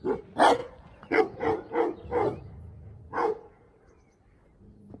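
Dog barking in a series of about seven barks over the first three and a half seconds, then falling quiet.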